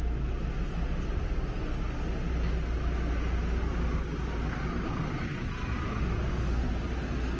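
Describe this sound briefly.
Running noise of a Daegu Line 3 monorail train in motion, heard from inside the car.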